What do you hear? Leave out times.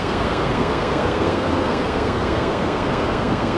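Waterfall rushing steadily, a constant even wash of falling water: the Cascada Los Alerces on the Río Manso.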